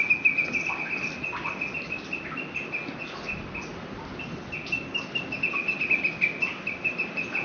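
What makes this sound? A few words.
bird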